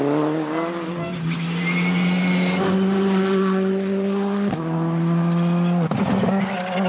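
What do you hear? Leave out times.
Rally car's turbocharged four-cylinder engine at full throttle, accelerating hard out of a hairpin. The revs climb and break sharply at each gear change, hold high and steady.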